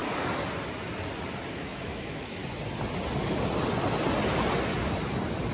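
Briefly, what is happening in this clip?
Small ocean surf breaking and washing up a sandy beach.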